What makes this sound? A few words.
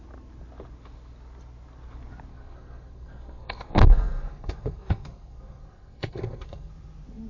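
car door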